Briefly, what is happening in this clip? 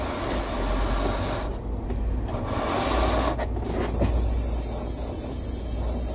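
Airbrush hissing steadily as it sprays paint.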